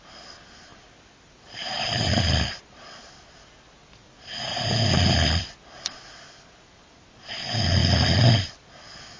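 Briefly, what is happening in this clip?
A man snoring in deep sleep.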